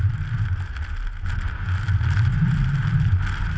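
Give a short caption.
Wind buffeting the microphone of a pole-mounted action camera while skiing down through snow, as swelling, gusty rumbles over a steady hiss of skis on snow.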